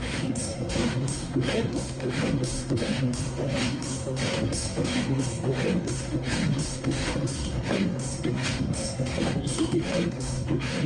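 Ratchet wrench clicking in a steady rhythm, about four clicks a second, as a Big Block Chevy 454's crankshaft is turned over by hand to bring a cylinder round to its compression stroke.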